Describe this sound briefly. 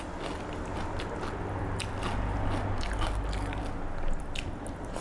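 Close-miked eating: crunching and chewing of raw bean sprouts and thin rice noodles from a pork noodle soup.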